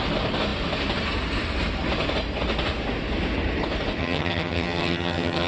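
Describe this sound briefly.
CSX freight train's cars rolling past at close range: a steady loud rumble of steel wheels on rail with repeated clickety-clack clicks over the rail joints.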